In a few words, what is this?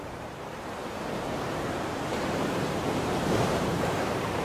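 water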